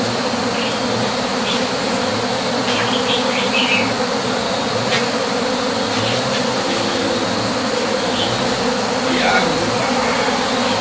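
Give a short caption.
A large mass of honeybees buzzing in a steady, dense hum around a hollow-log hive as several colonies are merged into it, with faint light clicks here and there.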